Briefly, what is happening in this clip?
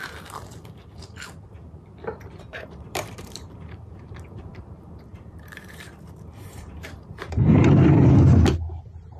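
Close-up crunching and chewing of crispy fried chicken and fried cheese balls, in scattered irregular bites.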